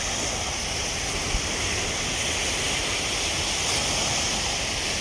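Steady, even wash of small sea waves on a sandy shore.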